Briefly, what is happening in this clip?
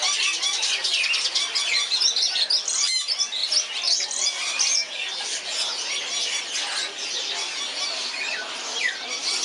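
Many caged birds chirping, twittering and squawking together in a dense, unbroken chorus of overlapping short calls.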